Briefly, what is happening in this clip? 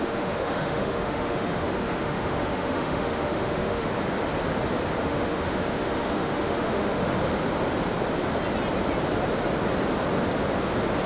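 Continuous, even wash of large breaking ocean surf, with no single crash standing out.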